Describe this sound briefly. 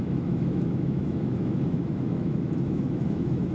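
Steady in-flight cabin noise of a Boeing 737-800: the even, low drone of its CFM56 engines and the rush of air over the fuselage, unchanging throughout.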